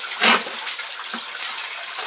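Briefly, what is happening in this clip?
Wood fire crackling in a wood-fired cooking stove.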